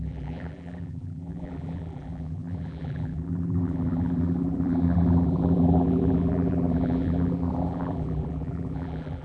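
A pickup truck driving past, its engine hum growing louder to a peak about five and a half seconds in, then fading away.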